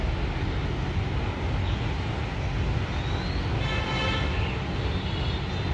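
Steady background rumble of city traffic, with a brief horn-like toot about three and a half seconds in.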